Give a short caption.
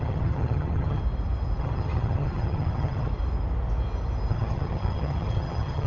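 Diesel freight locomotives crossing a stone arch railroad bridge.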